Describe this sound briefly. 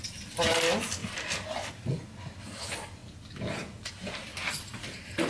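A dog's leash and harness being handled and clipped on: metal clips and buckles clinking and rattling in scattered short taps.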